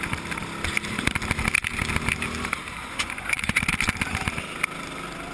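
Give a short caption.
Go-kart engine running under the driver, its pitch rising and falling again and again as the kart accelerates and lifts off through the corners.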